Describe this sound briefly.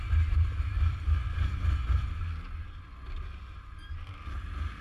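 Muffled engine noise under a heavy, fluctuating low rumble on a jostled camera microphone.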